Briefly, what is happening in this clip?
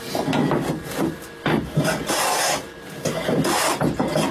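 Large Chinese wooden hand plane taking several strokes along a stool's timber stock, each a rasping swish of the shaving, with a few sharp knocks between strokes.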